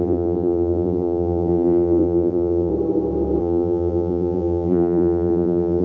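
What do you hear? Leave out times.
Gong played continuously.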